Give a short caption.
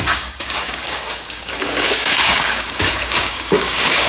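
Clear plastic packaging crinkling and rustling as race seat parts are unwrapped and pulled out of their bag.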